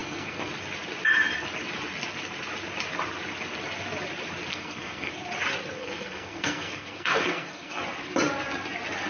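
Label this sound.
cooking pan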